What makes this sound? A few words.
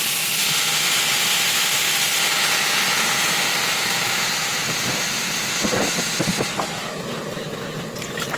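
frying garlic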